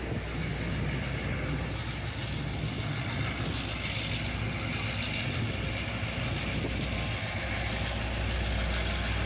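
Diesel-electric locomotive running steadily with a low engine hum as it slowly hauls a string of painted passenger coaches, getting a little louder about eight and a half seconds in as it comes closer.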